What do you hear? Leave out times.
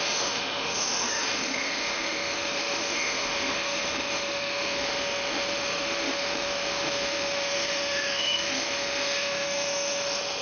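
Total TS5152542 10-inch table saw rip-cutting a pine board, the blade chewing steadily through the wood over a constant motor tone.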